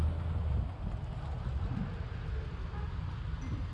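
Low, steady rumble of road traffic and vehicles, heaviest in about the first second.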